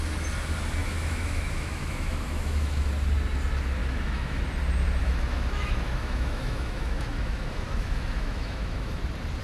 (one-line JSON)
{"title": "Tanger, Place du 9 Avril 1947", "date": "2011-04-04 11:40:00", "latitude": "35.78", "longitude": "-5.81", "timezone": "Africa/Casablanca"}